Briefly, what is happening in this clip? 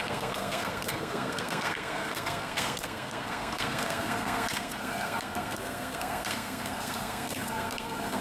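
Plastic-box gluing machine running: a steady motor and roller hum with frequent irregular light clicks as the plastic box blanks feed through.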